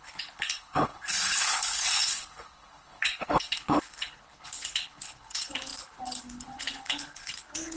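Scattered clicks and light clatter of kitchen utensils and cookware, with a brief louder rush of noise about one and a half seconds in.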